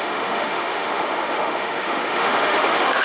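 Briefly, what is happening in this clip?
Wind rushing over the onboard camera of a Multiplex EasyStar RC plane as it glides with the motor off.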